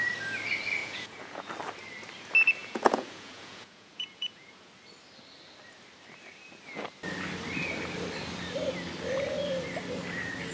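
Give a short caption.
Small birds chirping and calling.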